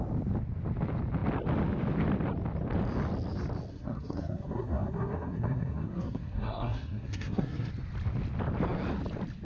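Wind buffeting the microphone, a heavy low rumble over the rush of river water, with brief higher sounds about six and a half seconds in and again near the end.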